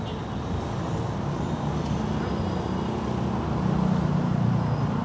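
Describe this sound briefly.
City street traffic noise.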